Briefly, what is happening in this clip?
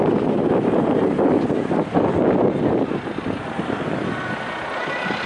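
Rough, steady noise of engines and traffic.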